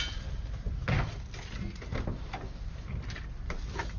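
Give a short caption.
A few separate clunks and knocks of metal as a propane tank is unfastened from a trailer's tongue mount and lifted off.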